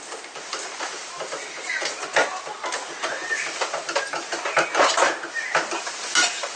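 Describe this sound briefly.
Small metallic clicks, taps and scrapes of a screwdriver and wires working in a metal electrical box, fastening a ground wire under a screw. The clicks are scattered and irregular.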